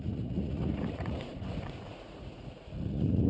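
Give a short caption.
Wind buffeting the microphone of a skier's body-worn camera during a downhill run, swelling and fading in gusts, over a steady hiss of skis running on snow.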